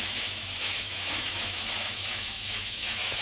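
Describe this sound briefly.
A steady, high-pitched hiss that slowly grows louder.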